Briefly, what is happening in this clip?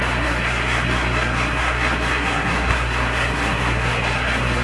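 Steady hiss and low electrical hum of the Apollo 11 air-to-ground radio line with no one talking.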